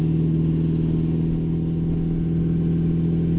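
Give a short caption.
1984 Honda Gold Wing Aspencade's flat-four engine running under way at an even, steady pitch.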